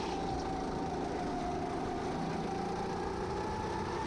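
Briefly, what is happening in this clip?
Rental go-kart engine running hard through a lap.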